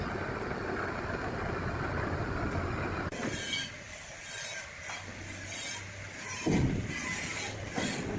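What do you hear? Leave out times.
Sawmill machinery running with a steady grinding noise.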